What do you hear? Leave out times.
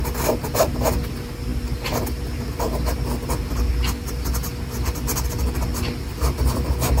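Faber-Castell Pitt Graphite Matte HB pencil drawing on gray sketchbook paper: faint scratching of the graphite tip in short, irregular strokes.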